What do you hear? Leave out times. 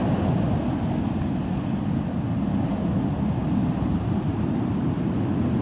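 Heavy storm surf breaking continuously, a loud, steady rush of water, with wind buffeting the microphone.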